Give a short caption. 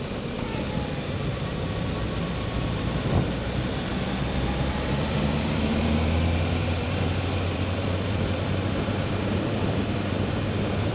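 Motorcycle engine running on the move, heard on board, its pitch rising and falling as the rider opens and closes the throttle through the bends, over a steady rush of wind and road noise.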